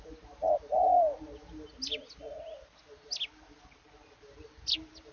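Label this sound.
dove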